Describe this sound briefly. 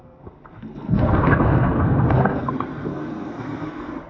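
Scuba diver breathing through a regulator, heard underwater.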